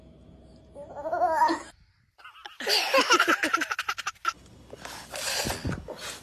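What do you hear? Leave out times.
Young children laughing.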